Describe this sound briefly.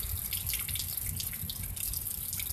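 Rain falling during a thunderstorm.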